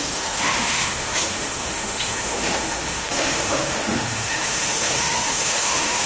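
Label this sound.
hammer, torch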